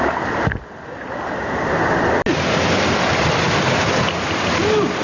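Canyon stream water rushing down a narrow rock chute, a loud steady hiss. It cuts in suddenly about two and a half seconds in, after a quieter, muffled stretch.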